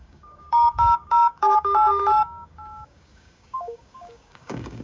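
Smartphone dial-pad keypad tones during a call: a quick run of about seven loud two-tone DTMF beeps, followed by a fainter tone pair. Then come two short falling three-note beeps as the call ends, and a few knocks near the end.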